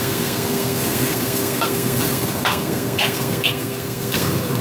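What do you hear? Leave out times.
Chicken breast and chopped chives sizzling in a hot wok while a metal spatula stirs and scrapes through them, with sharp clicks of the spatula against the wok now and then. A steady hum runs underneath.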